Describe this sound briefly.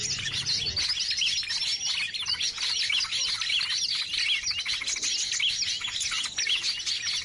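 A loud, dense chorus of many small songbirds chirping and trilling over one another without pause: a mixed 'burung ribut' bird-lure (suara pikat) recording, meant to draw wild birds in.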